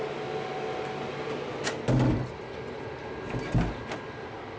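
A door on the lavatory of a double-decker coach being handled: a small click, then a louder knock as it shuts about two seconds in, and a shorter thump near four seconds, over a steady hiss.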